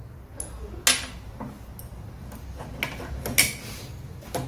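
A few scattered metal clanks and knocks from handling a steel air brake chamber clamped in a vise, the loudest about a second in and again past the middle, over a low steady hum.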